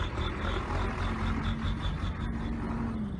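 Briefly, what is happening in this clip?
Engine of an earthmoving machine working on land leveling, its pitch repeatedly rising and falling as the load changes. A high repeated beeping and a fast clattering run through it.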